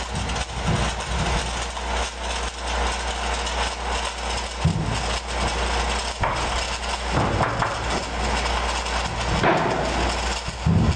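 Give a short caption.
A few knocks and clatter.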